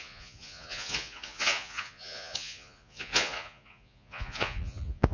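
Pen writing on paper: a series of short, faint scratchy strokes, with a low bump and a sharp tap near the end.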